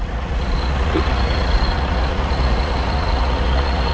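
Tractor-trailer's diesel engine running at low speed as the truck reverses slowly, a steady rumble heard from beside the cab.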